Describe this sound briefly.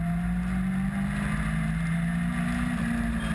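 Caterham R300 Superlight's Ford Duratec four-cylinder heard onboard under racing load, its note climbing in long rising sweeps and dropping back several times as the car accelerates and slows. The hiss of wind and rain spray runs underneath.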